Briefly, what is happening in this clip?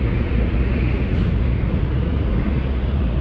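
Motorcycle riding at speed: engine and road noise under wind rushing over the camera microphone.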